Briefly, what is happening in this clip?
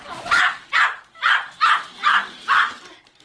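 A Yorkshire terrier barking excitedly at a remote-control toy car it is chasing.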